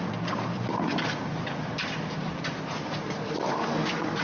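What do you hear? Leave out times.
Tennis rally on a clay court.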